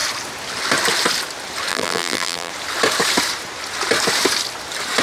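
Hydraulic ram pump clacking about once a second as its waste valve slams shut, each clack followed by a couple of lighter knocks, over the hiss of running water. The sound cuts off suddenly near the end.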